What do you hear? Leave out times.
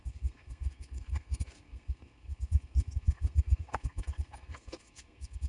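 Fabric scissors cutting through two layers of cotton fabric along a paper pattern.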